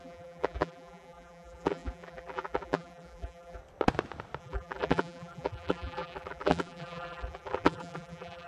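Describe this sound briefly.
Aerial firework shells bursting in rapid succession.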